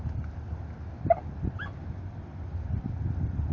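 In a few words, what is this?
dog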